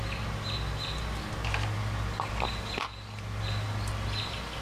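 Birds chirping in the background over a steady low hum. Two small clicks, then a sharp snap about three seconds in, from a hose fitting and plastic funnel being handled.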